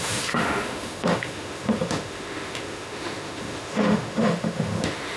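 Sipping and swallowing cola from a glass, with a few sharp clicks of the glass against the tabletop.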